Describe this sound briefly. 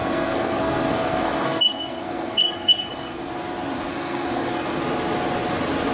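Haas CNC lathe control panel beeping at key presses.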